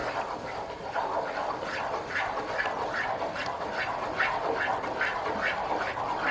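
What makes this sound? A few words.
stirring food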